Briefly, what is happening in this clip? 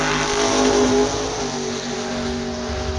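Drag car engine revving at the starting line.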